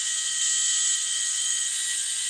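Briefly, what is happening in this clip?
Metal lathe running, its spindle turning a metal bar as a carbide tool cuts it: a steady high-pitched whine.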